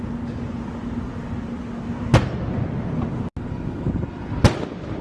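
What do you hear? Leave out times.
Ceremonial saluting guns firing.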